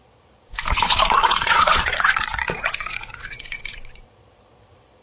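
Liquid poured from a jug into a glass, starting about half a second in and stopping abruptly some three and a half seconds later.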